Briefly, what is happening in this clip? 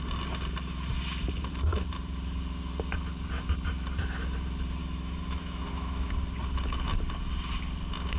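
Steady low hum of an engine running aboard a fishing boat.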